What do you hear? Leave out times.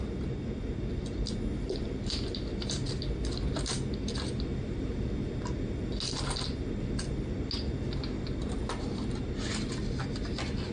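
Irregular clicks and taps of nail polish bottles being picked out of a crowded rack and set down on a table, some bottles knocking together.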